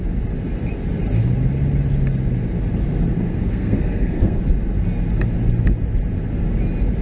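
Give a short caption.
Steady low rumble of a car's engine and tyres on a paved road, heard from inside the moving car's cabin.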